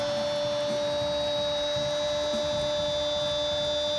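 A football commentator's drawn-out goal shout, one long vowel held at a single steady pitch, with crowd noise underneath.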